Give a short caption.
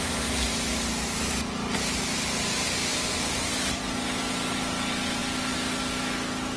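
Carpet steam-cleaning (hot-water extraction) wand working across carpet, the machine's spray and vacuum running with a steady hiss over a constant hum.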